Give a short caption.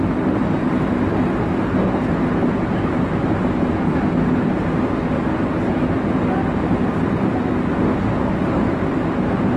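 Commuter train running at speed, heard from the driver's cab: a steady rumble of wheels on rail.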